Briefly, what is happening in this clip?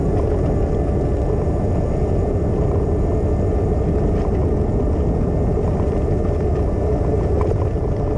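Steady, loud wind rumble and rolling noise on a GoPro action camera's microphone while riding along a bike path, with a faint steady hum above it.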